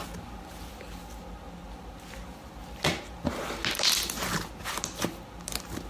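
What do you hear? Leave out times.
Sand slime being kneaded and folded by hand: irregular sharp clicks and pops.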